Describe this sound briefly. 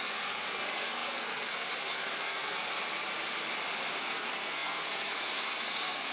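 Case 821B wheel loader's 128 kW diesel engine running under load as the loader drives and raises its bucket.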